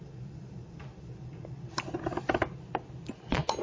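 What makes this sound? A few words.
handcuffs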